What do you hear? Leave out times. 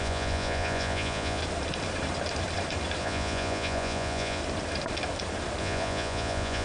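Underwater ambience heard through a camera housing.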